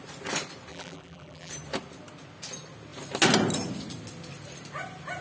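A few sharp knocks, a heavy thump about three and a half seconds in, then several short high-pitched squeals near the end.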